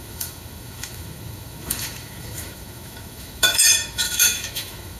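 Metal clinks and scrapes of a sharpened steel lawnmower blade and its mounting hardware being fitted onto the mower's blade spindle: a few faint ticks, then two sharper metallic clinks about three and a half and four seconds in.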